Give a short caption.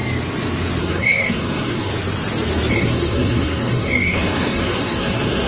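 Road traffic on flooded roads in heavy rain: a steady wet hiss over engine rumble, with vehicle horns honking repeatedly.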